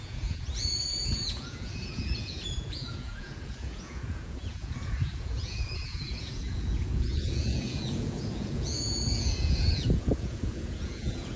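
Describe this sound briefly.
Wild birds calling in the treetops.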